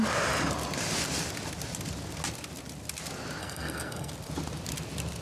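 Wood campfire crackling with scattered small ticks, and one loud, sharp crack about two and a half seconds in.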